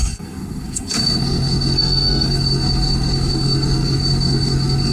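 Diesel school bus with its ignition switched on for glow-plug warm-up, the 'wait to start' lamp lit: a click about a second in, then a steady low hum, with a short high-pitched warning beep about two seconds in.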